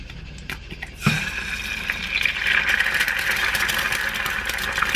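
Egg cracked into a frying pan of hot oil: a few faint clicks of the shell, then a little over a second in a sudden loud sizzle with crackling spatter as the egg hits the oil, going on steadily.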